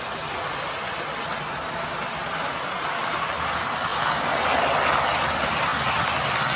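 Model subway train running on three-rail track: a steady whir of wheels and motor that grows louder about four seconds in as the cars pass close by.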